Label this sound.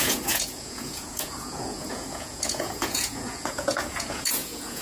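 spray can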